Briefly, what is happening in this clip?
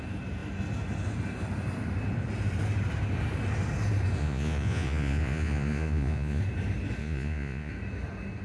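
Union Pacific double-stack container train rolling past.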